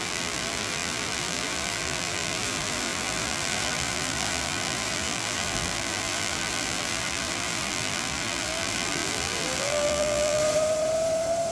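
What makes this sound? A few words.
fireworks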